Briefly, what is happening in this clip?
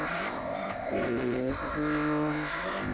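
Dirt bike engine heard from the rider's seat. The engine note falls and settles into a steady low cruise.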